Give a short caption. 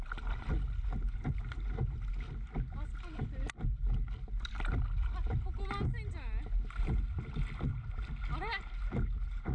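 Water splashing and lapping against the nose of a stand-up paddleboard as it moves through choppy lake water, with many small splashes over a heavy low rumble.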